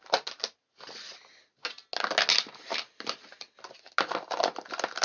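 Small plastic slime tubs and their lids being handled and closed: irregular plastic rustling and clatter with sharp clicks and knocks, in two longer bouts.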